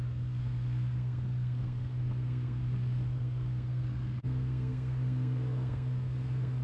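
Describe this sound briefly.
Motorboat engine running steadily under load while towing riders, a constant low drone mixed with the rush of wake water and wind on the microphone.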